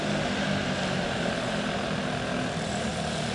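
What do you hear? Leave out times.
Quarter midget race cars' single-cylinder four-stroke clone engines running on the track, a steady engine drone.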